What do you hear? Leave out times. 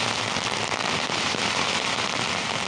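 Heavy rain falling steadily, with many sharp raindrop hits close to the microphone.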